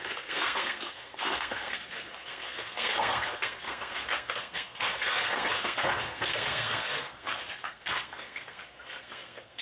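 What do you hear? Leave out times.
Scissors snipping and working through a brown paper mailer, with the paper rustling and crinkling in repeated bursts as the package is cut open.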